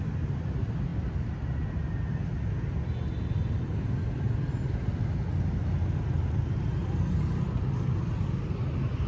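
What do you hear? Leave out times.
Steady rumble of dense street traffic, mostly motorbikes and scooters passing.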